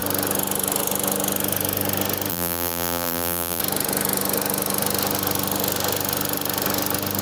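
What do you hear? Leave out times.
Toro Recycler 21-inch walk-behind lawn mower's single-cylinder Briggs & Stratton engine running steadily at a constant speed on its first start, freshly filled with oil and gas.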